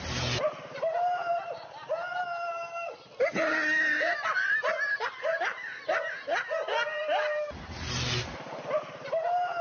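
A dog yelping and crying out in fright as it flees, a run of high-pitched yelps that come thick and fast in the middle. Short noisy rushes come at the start and about seven and a half seconds in.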